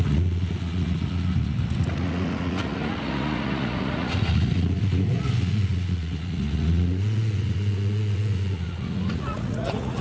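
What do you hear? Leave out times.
Ferrari 275 GTB/4's quad-cam V12 running at idle through its quad exhausts, with the throttle blipped several times so the revs rise and fall.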